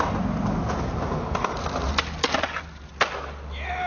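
Skateboard wheels rolling on concrete with a steady low rumble, broken by several sharp clacks of the board between about one and a half and three seconds in, the last one the loudest.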